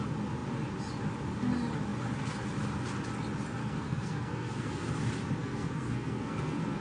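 Steady rushing noise of a ventilation fan, even and unbroken.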